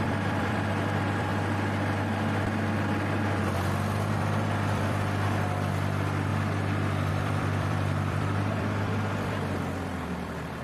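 Massey Ferguson tractor's diesel engine running hard and steady while the tractor is stuck in deep mud; the engine note drops away about eight and a half to nine and a half seconds in.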